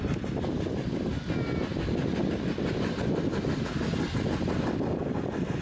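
FS Class 740 steam locomotive and its coaches rolling slowly into a station: a steady, loud rumble with a few wheel clicks over the rail joints.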